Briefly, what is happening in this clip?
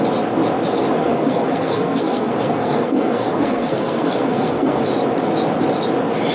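Writing sounds: a writing tool scratching on a surface in many quick, uneven strokes.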